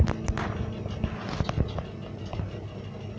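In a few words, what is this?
knocks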